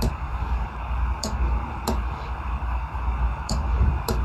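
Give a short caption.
Computer mouse clicking: six faint, sharp clicks at uneven intervals over a low steady hum.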